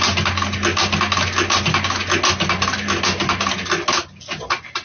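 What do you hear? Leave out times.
Industrial walking-foot sewing machine stitching a leather strap: rapid needle-and-feed clatter over a steady motor hum. Two runs of stitching.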